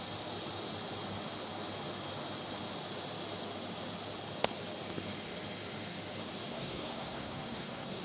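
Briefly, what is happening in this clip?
Steady hiss of background room noise.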